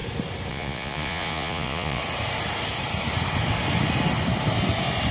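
Loganair regional jet's twin rear-mounted turbofan engines running as it waits lined up for take-off, a steady low rumble that grows somewhat louder toward the end.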